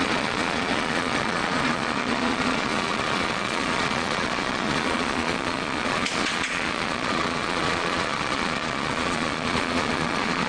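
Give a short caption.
Tour coach's diesel engine running steadily at low speed close by as the coach is slowly manoeuvred into a bay.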